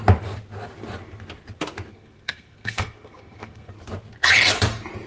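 Metal food cans being handled: several sharp clicks and knocks, then a louder scraping rasp lasting about half a second, about four and a half seconds in.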